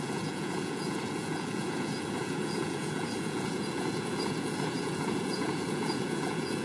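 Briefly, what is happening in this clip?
Machinery motors running in a steady drone, with a faint whine over it that grows slightly louder through the stretch.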